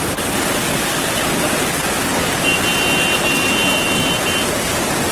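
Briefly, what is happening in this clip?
Heavy rain pouring down in a steady loud hiss.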